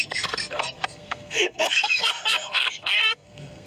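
People laughing hard in irregular bursts inside a moving vehicle's cab, with a low steady rumble of the vehicle underneath.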